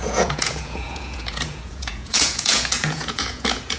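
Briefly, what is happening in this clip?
A strip of tape being pulled, torn and wrapped around the top of a drink can, crackling and tearing in irregular bursts with small clicks and knocks as the can is handled.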